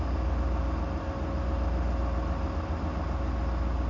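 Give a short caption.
Tugboat's 450-horsepower engines running at a constant speed, a steady deep throb with a slow rise and fall in loudness and a steady hum above it.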